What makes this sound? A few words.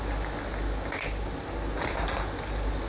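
nippers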